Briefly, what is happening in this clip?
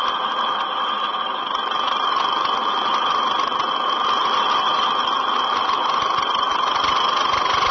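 Helicopter running nearby for a long stretch: a loud, steady engine whine over a broad wash of noise, with no letup.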